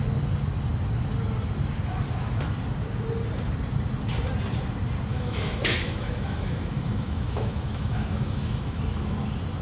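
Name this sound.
golf club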